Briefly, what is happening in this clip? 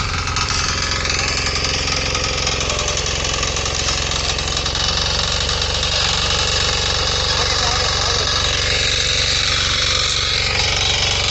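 KisanKraft 350D walk-behind power tiller's engine running steadily under load as its tines and ridger work the soil, earthing up sugarcane rows.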